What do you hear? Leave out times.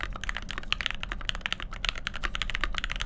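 Steady fast typing on an AEBoards Constellation custom mechanical keyboard, with lubed Alpaca V2 linear switches on a full brass plate and Hammerworks CRP keycaps. The keystrokes come densely.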